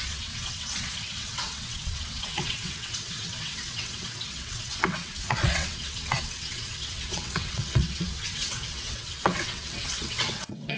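Chef's knife knocking on a wooden cutting board while slicing a red bell pepper, with a few sharp strokes in the second half, over a steady hiss.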